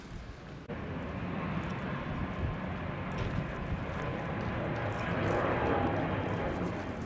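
Jet engines of a Wizz Air Airbus A321 at takeoff thrust as it lifts off and climbs. The sound is a loud, steady rush with a faint whine in it. It cuts in abruptly about half a second in and grows louder toward the middle.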